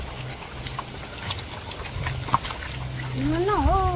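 Piglets in a straw pen making soft low grunts and small rustling clicks. Near the end a voice with a rising and falling pitch comes in.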